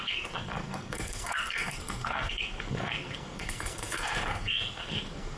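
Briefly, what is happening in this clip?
Budgerigar chattering and chirping in short, irregular bursts.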